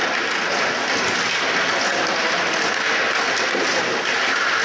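Stiga table hockey in play: the players' rods and figures clicking and rattling and the puck knocking, over a steady hiss of crowd noise.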